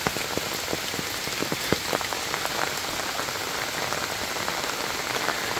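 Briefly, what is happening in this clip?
Steady rain falling.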